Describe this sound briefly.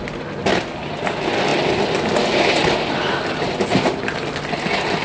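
Nearly three thousand 8 mm steel ball bearings rolling and clattering against each other across a tray, a dense rattling hiss like rain that swells and fades in waves.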